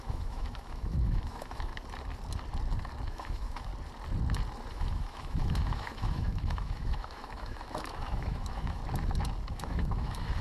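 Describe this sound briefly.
Mountain bike being ridden on a dirt and gravel singletrack: tyre noise with scattered clicks and rattles from the bike over the rough ground, and wind buffeting the camera's microphone in low gusty rumbles.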